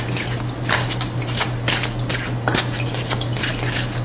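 A deck of tarot cards shuffled by hand: a quick, irregular run of light card clicks.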